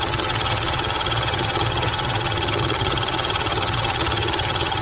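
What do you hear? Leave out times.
Super 8 film projector running: a steady motor hum and mechanical whir with hiss, unchanging throughout.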